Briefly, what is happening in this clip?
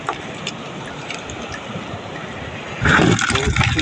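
Water lapping quietly against a small wooden boat.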